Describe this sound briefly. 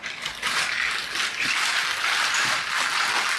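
A clear plastic zip bag crinkling while small plastic toy car parts rattle and clatter inside it as hands rummage through.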